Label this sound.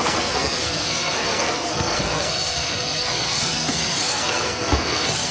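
hiss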